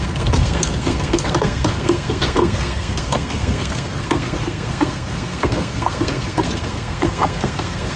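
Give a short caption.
Socket ratchet wrench clicking in short runs, with metal taps and light knocks from tools and parts being refitted around the car battery.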